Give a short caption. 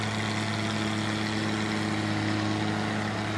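Cockshutt tractor's engine running steadily under load as it drags a weight-transfer sled in a tractor pull, holding an even pitch.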